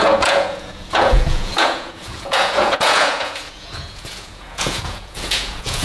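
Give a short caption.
Aluminium stepladder clanking and knocking as it is carried and stood up on a concrete floor.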